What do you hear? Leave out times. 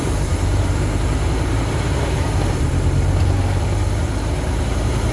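Scania OmniCity (CN230UB) bus's five-cylinder diesel engine and drivetrain running as the bus drives, heard from inside the passenger saloon.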